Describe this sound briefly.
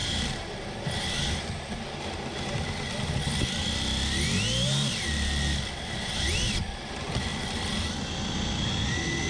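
Redcat RDS rear-wheel-drive RC drift car heard from its own onboard camera, its electric motor whining up in pitch again and again under throttle over a low rumble of chassis and tyres on the concrete. The sound drops away briefly a few times as the throttle comes off.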